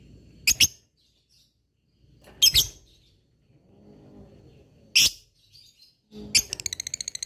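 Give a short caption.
Lovebird giving its long 'ngekek' chatter: long runs of rapid, high, buzzy repeated notes.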